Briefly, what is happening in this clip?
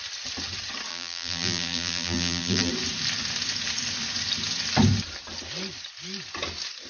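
Sliced onion, carrot and bell pepper sizzling in a nonstick frying pan, a steady hiss.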